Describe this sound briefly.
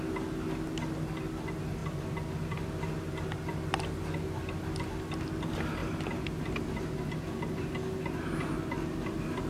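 Steady ticking of a 1920 German BWL Napoleon-hat mantel clock's movement while it runs, with a few louder short knocks heard over it.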